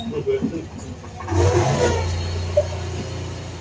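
A small child's faint voice at the start, then a vehicle engine swells up suddenly about one and a half seconds in with a steady low hum, and slowly fades away.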